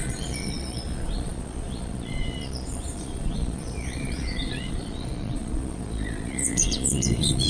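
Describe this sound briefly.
Birds chirping and calling, many short rising and falling chirps scattered through.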